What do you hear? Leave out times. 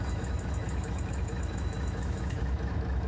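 Old diesel minibus engine idling with a steady low rumble.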